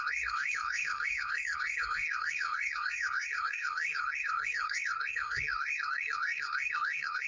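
Car alarm siren going off, set off as the car door is opened: a loud, fast up-and-down wail, about three sweeps a second. A single thump sounds about five and a half seconds in.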